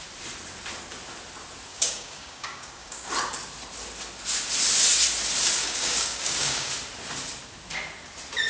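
Handling noises of shoes and clothing being put on: scattered knocks and clicks, then a longer stretch of fabric rustling as a coat is swung on, and a brief squeak near the end.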